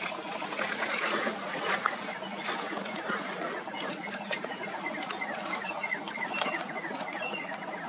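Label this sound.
camera shutter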